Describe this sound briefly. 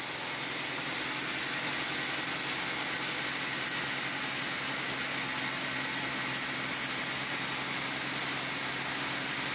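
Band sawmill cutting through a teak log, a loud, steady sawing noise from the blade and machine. The sound shifts abruptly a few times along the way.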